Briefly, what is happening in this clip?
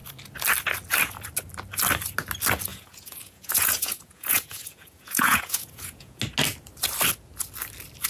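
Glossy slime being squeezed and stretched by hand: a quick run of sticky crackles and pops.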